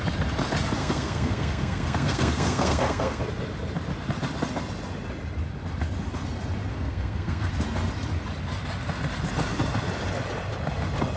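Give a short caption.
Intermodal freight train cars rolling past.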